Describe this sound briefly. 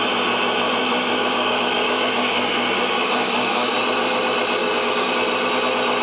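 Gemini Taurus 2 ring saw running steadily, its thin diamond separating blade cutting a curve through a glass disc under its water feed.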